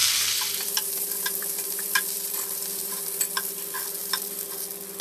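Rosemary-garlic lamb chops sizzling in oil on a hot flat skillet, with metal tongs clicking against the pan every second or so as the chops are lifted off. The sizzle slowly fades, over a steady low hum.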